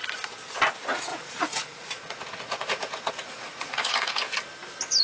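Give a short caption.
Scattered clicks, taps and knocks as an LG LED TV's plastic back cover and metal chassis are handled and taken apart with screwdrivers.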